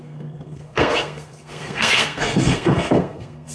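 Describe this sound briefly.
Plywood cabinet panels being handled and set up on a workbench.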